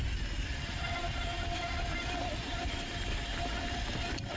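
Mountain bike rolling fast down a dirt and rock trail: wind buffeting the helmet camera and tyre rumble, with a steady high buzz from the Industry Nine rear hub freewheeling as the rider coasts. One sharp knock comes about four seconds in.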